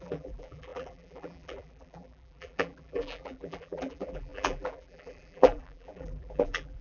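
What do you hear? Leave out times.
Scattered light clicks and taps from hand tools and electrical wire being handled.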